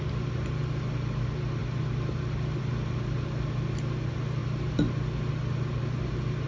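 Steady low mechanical hum in a small room, with a single light click of the metal fork against the plate about four and a half seconds in.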